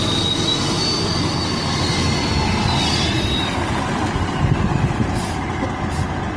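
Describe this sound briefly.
Detroit Diesel Series 60 14.0-litre straight-six turbo diesel of a 2007 Sterling L9500 semi truck idling, with a high whine that wavers in pitch.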